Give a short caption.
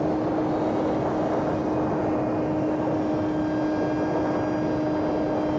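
Homemade radio-controlled airplane's electric motor and propeller running in flight: a steady drone at an unchanging pitch over an even rushing noise.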